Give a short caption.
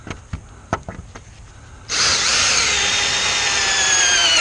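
Cordless drill spinning a small homemade hole-saw bit into an old wooden fence board. The motor whine wavers up and down as the bit is wobbled and bites.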